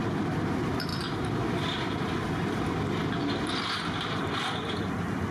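Medu vadas deep-frying in a kadai of hot oil: a steady sizzle that flares up briefly a few times, over a low steady rush.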